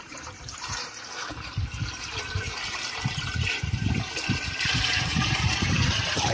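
Water gurgling and sloshing around a clay pot as it is pressed down into shallow pond water, in quick irregular bursts that grow louder near the end.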